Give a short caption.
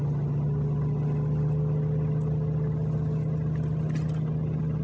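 PAZ-32054 bus engine heard from inside the cabin.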